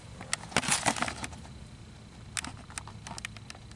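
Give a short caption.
Handling noise.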